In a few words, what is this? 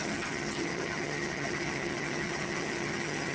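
CNC lathe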